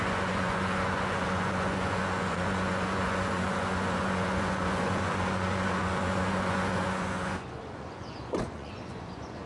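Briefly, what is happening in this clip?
Steady car driving noise, engine and road, with a low hum.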